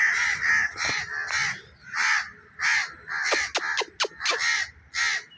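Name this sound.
bird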